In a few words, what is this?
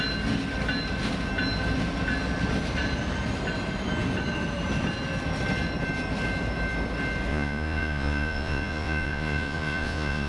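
train horn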